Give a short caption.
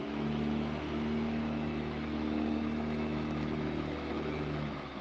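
Viking 130 hp aircraft engine running with its propeller turning in a ground run, a steady engine drone with propeller noise.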